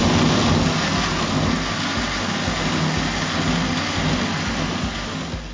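Electric mixer grinder running steadily at full speed, its blades churning mango pieces and thickened milk into a paste in a stainless steel jar. The motor stops abruptly near the end.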